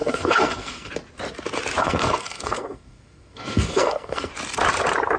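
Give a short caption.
Paper rustling and crinkling as hands handle a paperback manga volume and a loose paper sheet, in several bursts with short pauses.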